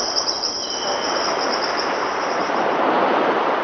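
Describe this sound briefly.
Crickets trilling at a high pitch in a steady pulsing chorus.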